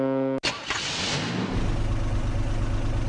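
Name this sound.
ship horn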